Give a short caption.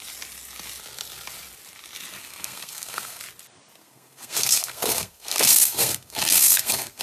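Hands squeezing and kneading slime, with wet crackling and popping as air bubbles burst.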